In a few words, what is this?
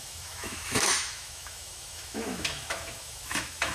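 impact wrench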